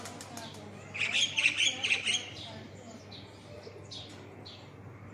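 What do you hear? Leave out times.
Small birds chirping.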